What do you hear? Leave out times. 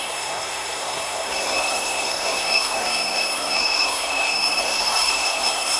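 Trend MS184S2 battery mitre saw running at full speed with a steady whine as the spinning blade is brought down to cut through masking tape on the saw bed.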